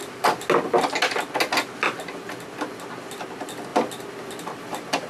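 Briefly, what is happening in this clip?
Irregular small clicks and taps of a screwdriver working screws out of the plastic back of an Akai VT-150 video tape recorder, with the casing parts being handled.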